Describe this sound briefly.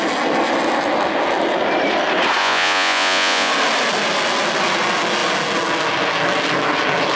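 US Navy EA-18G Growler's twin General Electric F414 turbofans running loud and continuous during a low, high-g display pass, the jet's tone sliding up and down as it manoeuvres.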